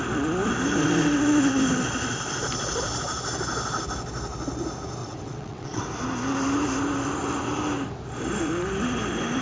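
A woman's heavy breathing with several drawn-out low vocal tones, some gliding and some held steady for a second or more, as she goes into a meditative trance.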